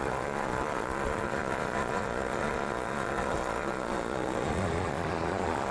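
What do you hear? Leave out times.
Motor scooter engine running steadily at cruising speed, heard from on board.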